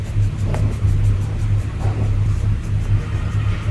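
Paintbrush bristles stroking gouache onto sketchbook paper: faint, quick, scratchy brushing, with a steady low hum underneath.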